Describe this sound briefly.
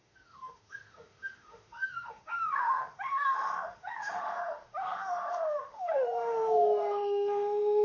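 Recorded puppy cries and whimpers played through a phone speaker: many short whines that rise and fall in pitch.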